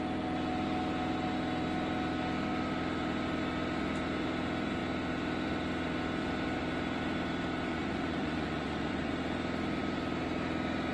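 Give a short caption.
Air compressor of an SNCF BB 7200-class electric locomotive running steadily with the locomotive at a standstill, a constant mechanical hum.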